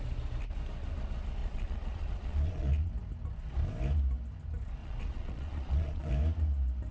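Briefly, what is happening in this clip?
Volkswagen MK2 1.6-litre turbodiesel four-cylinder engine running, heard from inside the car's cabin.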